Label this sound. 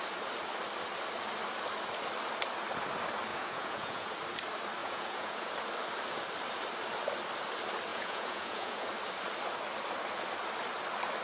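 stream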